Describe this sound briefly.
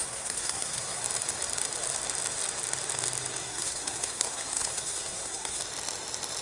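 Two stick-welding arcs burning at once with 3.2 mm electrodes, fed by a Protech MK200 and a Jacpro MMA 325 inverter welder set to maximum welding current.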